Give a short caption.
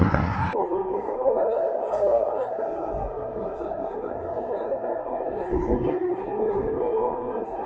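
Several air-raid sirens wailing at once, each rising and falling slowly and out of step with the others, warning of an incoming missile attack. The sound changes abruptly a few times as one recording gives way to another.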